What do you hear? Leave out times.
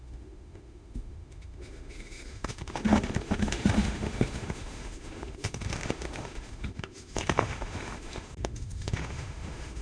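Hands crushing reformed gym chalk rings and blocks into powder.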